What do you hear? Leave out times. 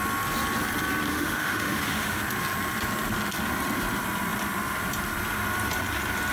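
Model railway locomotive running on the layout.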